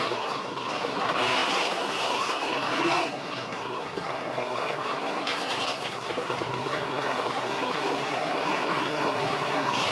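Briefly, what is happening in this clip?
Small petrol engine running a grass chopper (forage cutter) steadily while long grass stalks are fed into it, with repeated bursts of cutting noise from the blades. The engine note shifts a few times as the load changes.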